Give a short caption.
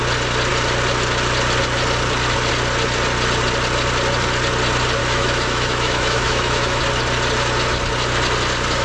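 An engine running steadily at idle, unchanging throughout, with no sawing heard.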